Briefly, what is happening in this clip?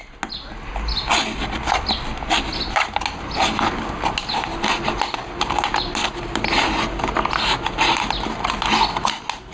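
A knife blade cutting around the bottom of an aluminium drink can, the thin metal crackling and crinkling in a dense run of small, irregular clicks.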